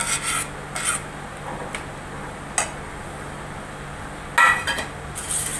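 Steel spatula and mixer jar scraping and clinking against a steel kadhai as thick ground chana dal paste is scraped into it. The scrapes and taps are scattered, with one sharp metal clink about three-quarters of the way through.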